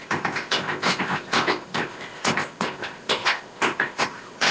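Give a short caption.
Tap shoes striking a ceramic tile floor: a beginner tap dancing.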